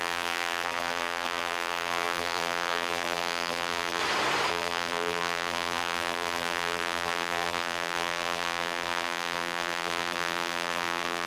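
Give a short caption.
N-gauge model trains running on the layout's track: a steady, even noise of wheels rolling on rail and small motors.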